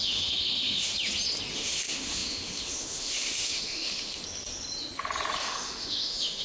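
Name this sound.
bird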